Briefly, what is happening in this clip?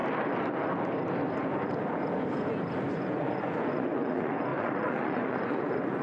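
Steady jet noise from the Red Arrows' BAE Hawk T1 jets, whose Adour turbofans run as the formation splits apart and climbs away.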